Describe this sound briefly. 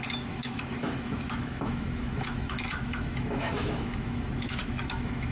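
Scattered light metallic clicks and clinks of hand tools (a flat-blade screwdriver, feeler gauge and wrench) against a Duramax diesel's rocker arms and adjusters while the valve lash is set, over a steady low hum.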